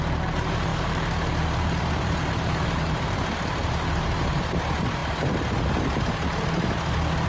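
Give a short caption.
Aerial ladder fire truck's diesel engine idling steadily.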